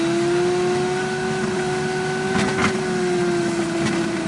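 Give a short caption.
Yutong ZK6831HGA city bus heard from the driver's seat while under way: its engine and drivetrain run with a whine that swoops up and down in pitch again and again over a steady rush of road noise.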